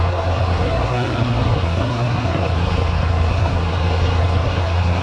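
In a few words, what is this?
truck engine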